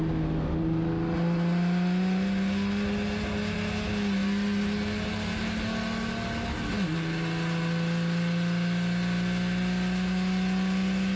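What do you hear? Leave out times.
Chevrolet Opala 250 race car's straight-six engine under hard acceleration, heard from inside the cabin.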